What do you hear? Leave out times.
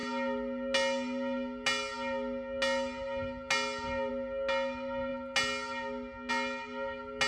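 Large church bell of about 330 kg, tuned to b¹ and cast by Karol Schwabe of Biała in the 1920s, swung and ringing alone.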